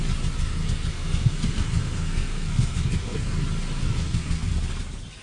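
Vehicle engine idling steadily with a low rumble, falling away about five seconds in.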